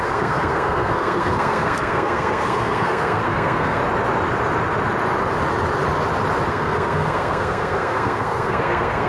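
Steady background noise of distant city traffic, an even wash with no separate events, swelling slightly near the end.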